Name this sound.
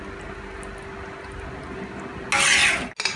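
stirring spoon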